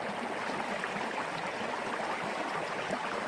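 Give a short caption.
A small stream of water running and gurgling over rocks in a steady flow.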